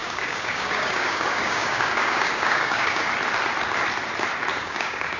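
Audience applauding, faint and steady, thinning out near the end.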